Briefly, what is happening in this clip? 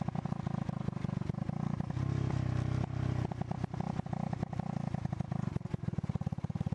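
Motorcycle engine running as it rides a dirt track, its pitch rising and dropping back several times as the throttle changes.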